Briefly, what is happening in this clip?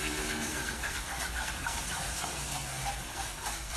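Hot caramel hissing and bubbling as a stream of sweetened condensed milk goes into it and is stirred fast with a silicone spatula, with many short scrapes of the spatula against the pot.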